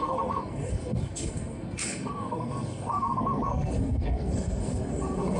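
Zebra dove cooing: four short phrases of soft rolling coos, each a quick run of three or four notes. A single sharp click comes about halfway through.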